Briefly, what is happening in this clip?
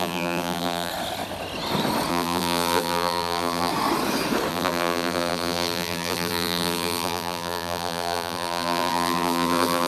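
Arrma Kraton BLX brushless RC monster truck on a 6S LiPo driven hard on loose dirt, sliding and spinning in circles. Its motor and drivetrain whine rises and falls in pitch with the throttle.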